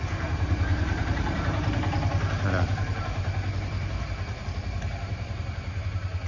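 Maruti Suzuki Wagon R's petrol engine idling, a steady low pulsing hum.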